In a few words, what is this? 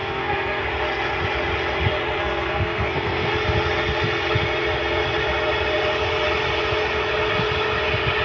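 combine harvester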